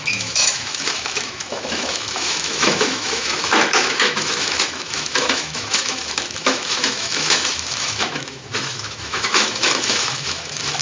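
A clear plastic bag crinkling and rustling as it is pulled off an RC truck, with sharp crackles and clacks throughout; the loudest comes about three and a half seconds in.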